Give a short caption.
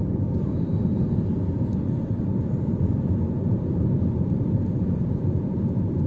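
Steady low rumble of a moving bus, heard from inside the passenger cabin.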